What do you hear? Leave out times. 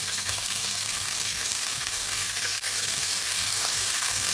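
Whole king prawns frying in hot oil in a non-stick pan: a steady sizzle that holds evenly throughout.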